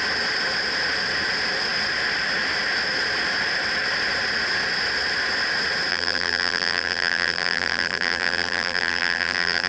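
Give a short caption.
Steady wind rush over a helmet-mounted action camera on a motorcycle at road speed, with a constant high whistle running through it.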